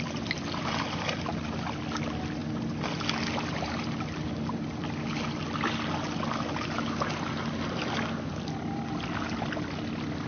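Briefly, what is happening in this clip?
A boat engine running with a steady low drone that pulses slightly, over irregular splashing and lapping of river water.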